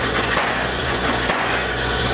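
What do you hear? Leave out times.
Truck-mounted borewell drilling rig running under a steady, loud engine drone.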